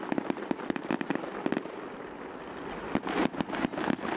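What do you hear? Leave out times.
Fireworks display.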